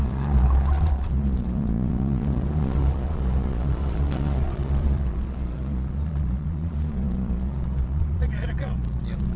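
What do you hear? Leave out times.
Pontiac G8's engine heard from inside the cabin, idling.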